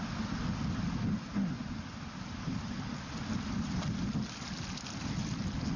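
Wind buffeting the camera's microphone: an uneven low rumble over a steady hiss.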